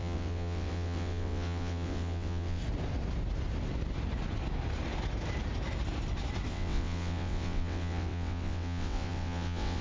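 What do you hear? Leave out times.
Freight train cars rolling past at close range: a steady, loud rumble of steel wheels on the rails.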